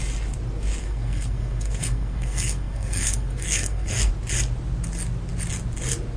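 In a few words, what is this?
safety razor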